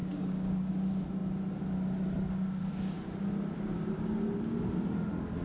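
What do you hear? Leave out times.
A boat's outboard engine running underway.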